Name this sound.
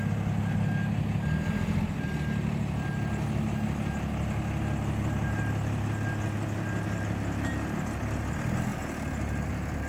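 backup alarm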